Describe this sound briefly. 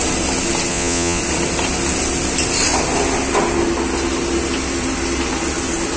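Puri deep-frying in hot oil in an iron kadhai, a steady sizzle.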